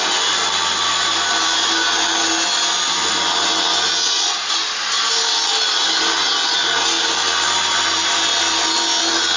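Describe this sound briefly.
A 9-inch angle grinder with a metal cutting disc cutting through a steel RSJ beam.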